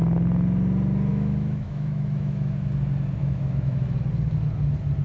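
Interior sound of an HDT VH Commodore's Holden V8 on a parade lap: the revs climb slightly, drop back with a brief dip in level about two seconds in, then the engine runs steady at lower revs.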